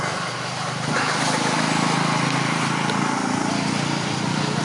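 A motor vehicle's engine swells in about a second in, runs steadily and eases off near the end, over an outdoor background hiss.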